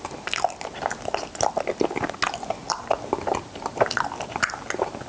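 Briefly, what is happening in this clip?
Close-up crunchy bites and wet chewing of Chaltteok Ice strawberry, a coated rice-cake ice cream.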